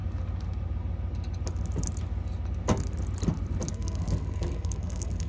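Manual crank tongue jack being turned, its gears giving an irregular run of clicks and clunks, loudest about three seconds in. The crank now drives the gear through an oversized finishing nail used as a makeshift shear pin in place of the sheared original. A steady low rumble runs underneath.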